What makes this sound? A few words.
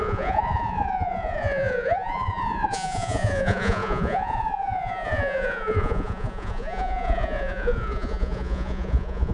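siren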